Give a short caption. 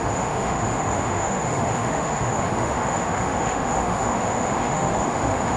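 Crickets chirping in one steady high-pitched tone over a low, even rumble of background noise.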